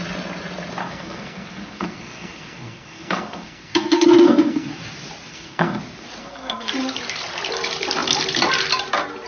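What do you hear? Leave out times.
Fresh milk pouring and splashing from a steel pot into a plastic can.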